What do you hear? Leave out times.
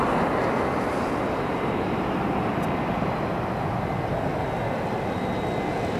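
Airbus A320's IAE V2500 turbofan engines at takeoff thrust as the airliner rolls, lifts off and climbs away.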